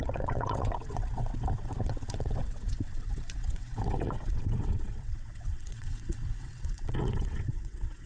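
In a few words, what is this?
speargun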